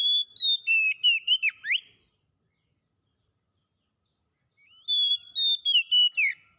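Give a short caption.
Oriental magpie-robin singing: seven short phrases of clear whistled notes, many sliding downward.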